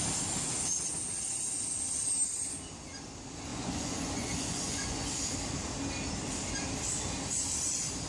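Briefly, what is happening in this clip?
Freight train of boxcars and autorack cars rolling past close by, a steady rumble of steel wheels on the rails.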